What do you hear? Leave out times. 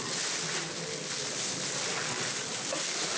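Gloved hand mixing chopped spinach, potato and dry gram flour in a glass bowl: the thin plastic glove crinkles and the raw mixture rustles and crunches in an irregular run of soft crackles, with a few sharper rustles.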